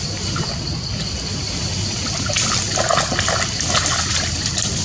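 A macaque's hands and feet splashing through shallow muddy water, with a cluster of splashes and dribbles from about two and a half to five seconds in. A steady high insect drone runs underneath.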